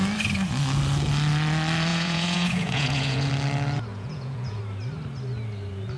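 Toyota Celica GT-Four rally car's turbocharged four-cylinder engine at full throttle, held at high revs with a short dip and rise near the start. About four seconds in it cuts to a quieter, more distant run where the engine note rises and falls as the car lifts off and accelerates again.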